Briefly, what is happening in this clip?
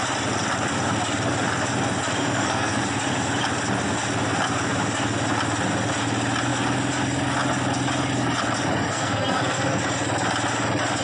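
1959 Farmall 240 tractor running steadily while it pulls and drives a New Holland small square baler baling hay.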